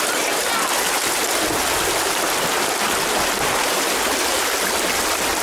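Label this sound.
sluice water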